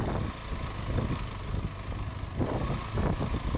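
Motorcycle engine running at low speed while the bike rides over a rough dirt track. Frequent short knocks and rattles from the bumps come through a steady low rumble.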